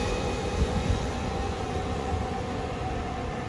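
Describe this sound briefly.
FDNY fire apparatus warning sounds: a stack of steady horn and siren tones slowly fading and sagging a little in pitch, over a low rumble of engine and traffic.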